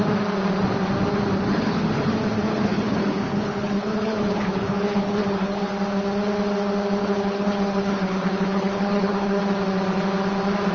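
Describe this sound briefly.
DJI Mavic 2 quadcopter's propellers buzzing steadily in flight, heard up close from a camera mounted on top of the drone. It is a loud, even hum whose pitch wavers only slightly as the drone flies.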